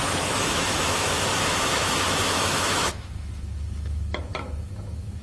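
Aerosol freeze spray hissing in one steady burst of about three seconds that cuts off sharply, chilling a K-Jetronic zero-degree switch below 0 °C to test it. Two faint clicks follow about a second later.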